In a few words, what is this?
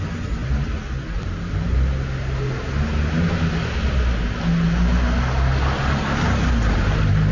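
traffic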